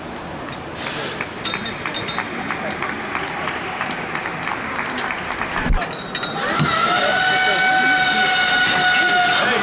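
Work noise of scattered light clicks and knocks over a low background murmur, a sharp thump about six seconds in, then a steady pitched tone held for about three seconds.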